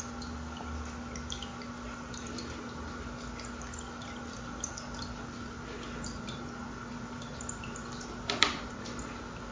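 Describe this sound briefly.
Plastic pet drinking fountain running: its small pump hums steadily while water trickles and drips from the flower-shaped spout.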